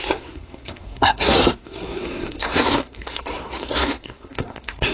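Close-up eating of chicken noodles by hand: wet chewing and small mouth clicks, with three louder slurps of noodles.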